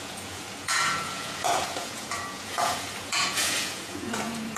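A long steel spoon stirring and scraping around a stainless steel kadai of thick, cooked-down pineapple and jaggery, with about five sharp scrapes and clinks of metal on metal, roughly a second apart.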